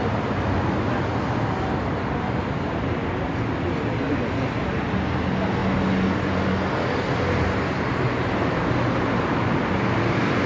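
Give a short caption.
Steady city street traffic noise.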